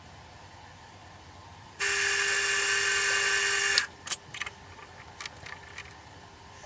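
Mini mill's spindle motor running with a steady whine for about two seconds while drilling, cut off suddenly with a knock. Then a scatter of light metal clicks and ticks from hands working the machine.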